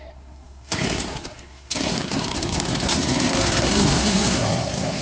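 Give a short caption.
Toro single-stage snow blower's small engine running in a muddy puddle.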